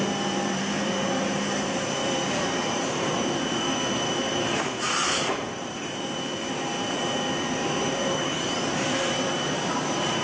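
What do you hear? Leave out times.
Steady hum and whine of running industrial machinery, with several steady tones over a noisy background.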